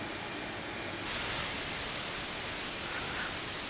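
Compressed-air blow gun hissing loudly and steadily as it blows out a brake lining mould on a pressing machine, starting about a second in. Under it there is a steady machine noise.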